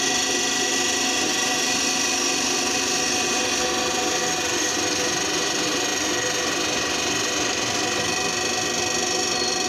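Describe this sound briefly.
Drill press motor running steadily with a hum.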